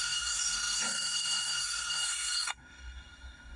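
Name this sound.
drill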